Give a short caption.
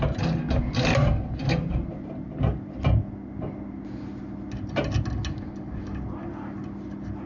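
Irregular small metal clicks and taps as fingers handle the valve fittings on a Wilesco D145 model steam engine.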